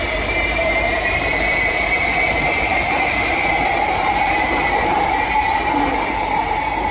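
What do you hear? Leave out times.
SMRT C151B metro train running between stations, heard from inside the car: a steady rumble of wheels on rail with the electric traction motors' whine.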